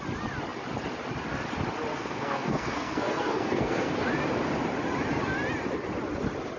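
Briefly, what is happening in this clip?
Sea surf breaking and washing up a sandy beach in a steady wash of noise, with wind buffeting the phone's microphone.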